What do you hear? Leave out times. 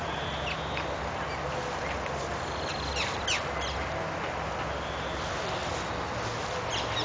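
Outdoor ambience: scattered short bird calls and chirps over a steady background hiss and low hum.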